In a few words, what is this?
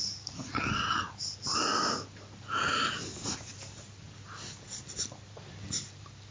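breathing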